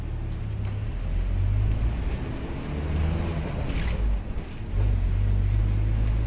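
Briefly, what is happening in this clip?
Road vehicle's engine heard from inside, running low and steady.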